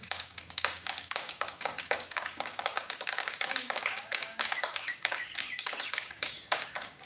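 Several children clapping their hands, quick uneven claps several times a second.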